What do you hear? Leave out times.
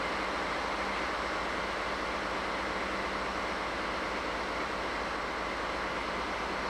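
DD16 diesel-hydraulic locomotive standing with its engine idling: a steady, loud running sound with a low hum.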